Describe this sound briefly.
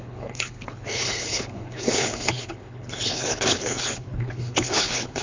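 Close-miked eating.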